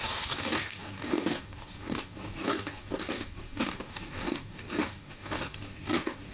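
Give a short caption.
Hard ice being bitten and chewed, a continuous run of crunches and sharp crackles.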